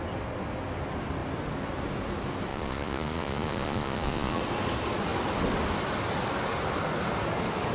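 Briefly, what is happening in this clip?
Stainless-steel electric passenger train passing close by on the rails.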